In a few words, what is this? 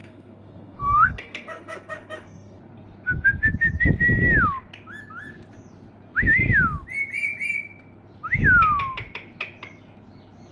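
parrot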